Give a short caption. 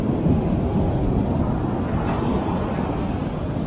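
Rough surf on a sandy beach: a steady low rumble of breaking waves.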